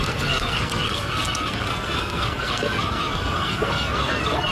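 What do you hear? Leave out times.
A flock of birds calling continuously in a dense, chattering mass of short repeated calls.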